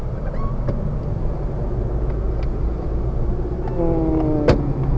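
Steady low engine and road rumble inside the cabin of a 2017 Honda Civic Sport on the move. A few faint ticks, a brief pitched sound about four seconds in, and a single sharp click just before the end, the loudest moment.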